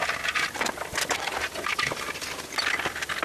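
Scattered light clicks and scrapes of hands feeding a turn-signal wire and contact into a steel Vespa P200E side cowl and working it behind the cowl's little tabs, with a sharper tick at the start.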